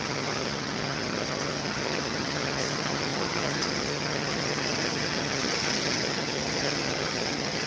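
Steady, even city street noise with no distinct events: a continuous hiss of traffic and general street bustle.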